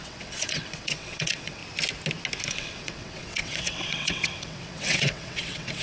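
Irregular light clicks and taps of hard plastic gear being handled on a sit-on-top fishing kayak, with one louder knock about four and a half seconds in.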